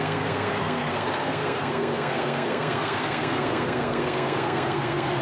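A pack of dirt late model race cars' V8 engines running hard together, several engine notes overlapping in a steady din.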